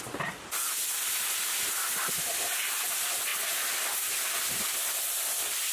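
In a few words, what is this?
sandblaster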